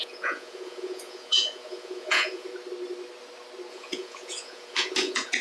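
Soft clicks and taps from handling pop-it fidget toys: a single click about two seconds in, then a quick run of about six clicks around four and a half seconds in, and a louder brushing sound near the end as the homemade cardboard pop-it is moved. A faint steady hum lies underneath.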